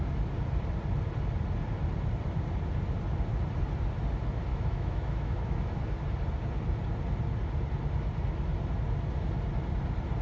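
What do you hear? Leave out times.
Steady low rumble of engine and road noise inside a semi-truck cab cruising at highway speed.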